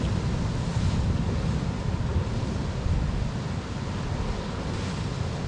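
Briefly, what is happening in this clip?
Sea swell breaking and washing over granite rocks, with wind buffeting the microphone: a steady low rumble that swells and eases in slow surges.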